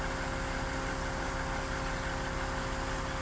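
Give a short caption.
Mobile crane engines running steadily.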